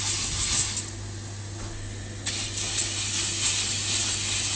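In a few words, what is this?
frying vermicelli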